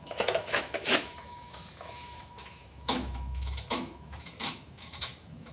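Scattered light clicks and taps, about eight, spaced unevenly: tools and cable being handled at a metal breaker panel.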